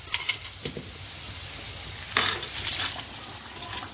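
Metal cookware clattering as boiled beef is tipped from a pressure cooker pot into a kadai of frying masala: a few light clicks, then one loud clank about two and a half seconds in, over a steady low hum.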